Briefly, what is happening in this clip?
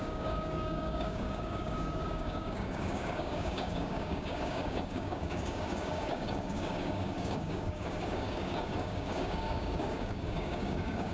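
Running sound of a Sangi Railway Hokusei Line 270-series narrow-gauge electric train, heard from aboard: a motor whine rising slowly in pitch as it accelerates, over the steady noise of wheels on the track.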